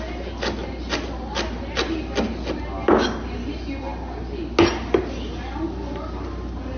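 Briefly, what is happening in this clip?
Kitchen knife chopping peppers on a wooden cutting board.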